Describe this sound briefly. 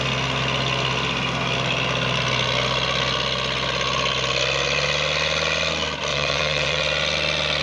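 Diesel farm tractor engine working hard under load as it pulls a heavily loaded sugarcane trailer.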